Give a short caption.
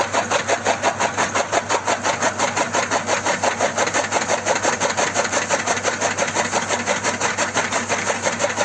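Small electric motor of a miniature home-made chaff cutter switched on and running steadily, belt-driving its flywheel and cutter, with a fast, regular pulsing as green stalks are fed in and chopped.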